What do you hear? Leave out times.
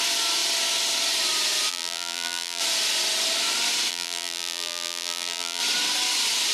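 Hydraulic diamond wall saw cutting reinforced concrete: a loud, steady grinding hiss of the blade in the cut, with a whine that slowly wavers up and down in pitch.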